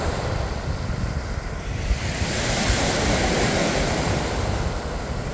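Small sea waves breaking and washing up the beach, one surge of surf swelling about two and a half seconds in and fading again, with wind rumbling on the microphone.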